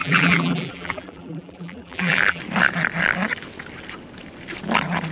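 Two South American grey foxes squabbling over food with harsh snarls and growls. The calls come in bouts: loud at the start, again about one and a half to two and a half seconds in, and a short outburst near the end.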